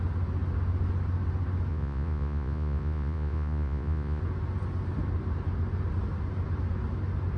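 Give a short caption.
Volvo D10A-285 diesel engine of a Volvo Super Olympian double-decker bus running steadily as the bus drives along, heard from inside the bus over road noise.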